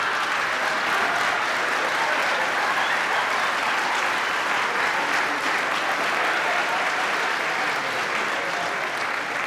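Theatre audience applauding steadily, thinning out near the end.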